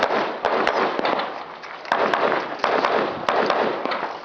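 A string of about a dozen gunshots at irregular intervals, some in quick pairs, each followed by a trailing echo.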